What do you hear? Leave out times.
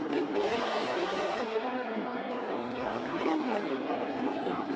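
The 1500-horsepower engine of the Taz monster truck revs up and falls back again and again as the driver works the throttle through a drive and a jump, over the noise of a stadium crowd.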